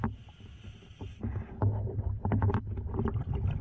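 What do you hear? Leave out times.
Scuba diver breathing through a regulator underwater.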